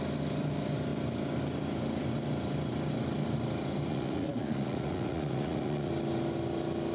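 A steady mechanical drone from a running machine, a constant noise with several unchanging hum tones, holding the same level throughout.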